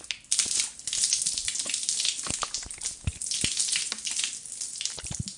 Blood Gush Waterfall
Blood gushing fall to concrete floor; created by pouring a water/corn syrup mixture onto my foley artist's arm over a concrete drain.
Towards the end you can hear my foley artist start laughing because the mixture was splashing everywhere lol... Still a great clip and we used it in a horror slasher film to simulate blood gush from a stabbing.